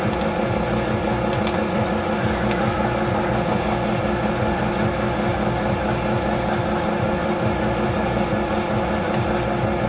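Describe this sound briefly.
A steady low machine hum made of several steady tones, with a few faint ticks late on.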